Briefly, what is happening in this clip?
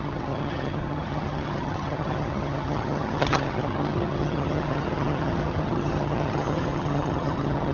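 Steady low outdoor rumble of wind and distant traffic.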